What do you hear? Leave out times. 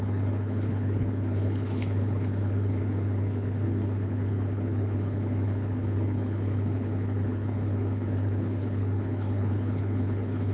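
A steady low hum runs throughout, with faint crinkles and taps now and then as paper is creased by hand.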